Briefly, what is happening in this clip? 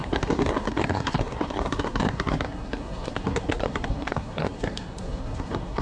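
Rain on a clear plastic umbrella held just overhead: a dense, uneven crackle of drops tapping the canopy.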